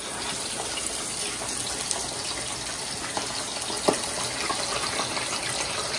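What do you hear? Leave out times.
Whole seasoned fish deep-frying in hot oil in a pan: a steady sizzle with dense crackling as the oil bubbles hard around the fish.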